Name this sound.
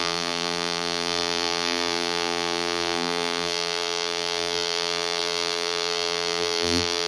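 air pump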